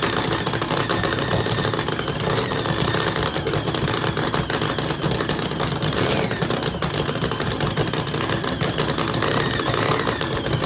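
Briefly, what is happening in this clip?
Supercharged V8 of a blown flat-bottom drag boat, run on its trailer out of the water, idling with a rapid, choppy, loping beat.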